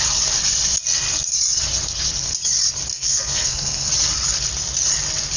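Chicken frying in curry masala in a metal kadai, sizzling steadily, while a metal spoon stirs it and scrapes against the pan. The chicken is being cooked until its water comes out into the masala.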